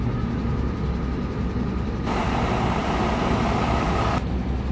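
Hyundai Pavise cargo truck's 280-horsepower diesel engine idling with a steady low hum. A hiss of noise rises over it for about two seconds in the middle and stops abruptly.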